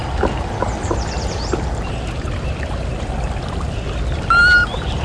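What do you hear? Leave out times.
Outdoor background noise.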